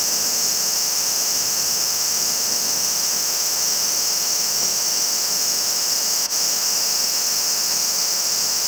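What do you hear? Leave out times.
A steady, high-pitched chorus of insects, unbroken and even in level, with a few faint clicks.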